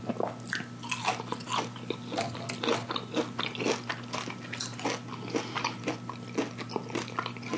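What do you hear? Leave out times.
Close-up eating sounds of fried catfish: crunching the breaded crust and chewing, in many short crisp clicks.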